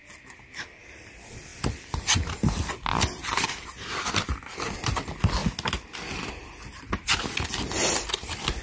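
Pages of a picture book being turned and handled: faint, irregular paper rustling and flapping with light clicks, starting about a second in.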